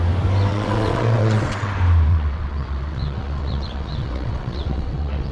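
A car passing on the street, swelling and fading away about one and a half seconds in, over a steady low rumble of city traffic.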